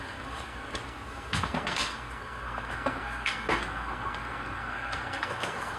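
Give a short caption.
Scattered soft knocks and scuffs over a steady low background.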